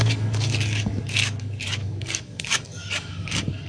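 Green plastic spatula scraping wet spice paste out of a bowl onto a raw tilapia. It makes a quick series of short scrapes, about two or three a second.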